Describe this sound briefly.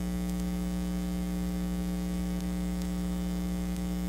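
Steady electrical mains hum with a buzzy edge and a hiss of static, unchanging throughout.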